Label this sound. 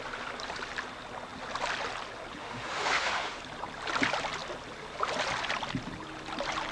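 water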